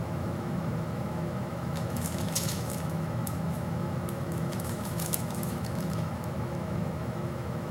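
Shrink-wrap plastic on a Blu-ray case crinkling and crackling in short bursts as the case is turned over in the hands, over a steady low hum.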